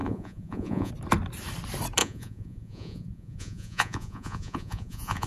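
Handling noise of a shoe-mount microphone being slid and fiddled onto a camcorder's accessory shoe: scattered sharp plastic clicks and taps, with a short scraping rustle about one and a half seconds in.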